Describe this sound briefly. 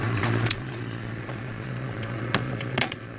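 Fingers prying the plastic back cover off an HTC EVO 4G LTE smartphone.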